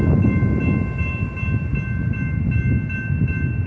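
Railroad grade-crossing warning bell ringing steadily over the low rumble of an Amtrak passenger train standing across the crossing.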